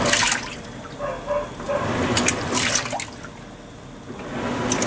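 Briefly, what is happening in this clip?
Panasonic 16 kg top-loading washing machine (NA-FS160P3X) sloshing water through the load on its Super Delicado cycle.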